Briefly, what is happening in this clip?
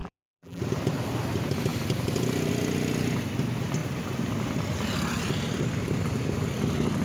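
Motorcycle engines running steadily as the bikes ride along the road.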